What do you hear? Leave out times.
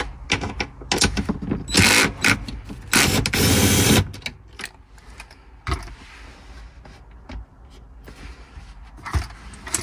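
A ratchet with a 10 mm socket working the shifter assembly's mounting bolts loose.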